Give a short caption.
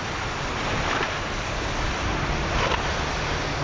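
Surf and churning water with wind buffeting the microphone, under the low drone of outboard boat engines running through the waves.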